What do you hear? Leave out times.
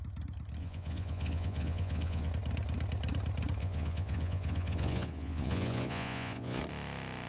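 Harley-Davidson V-twin motorcycle engine running with a steady, loping firing beat.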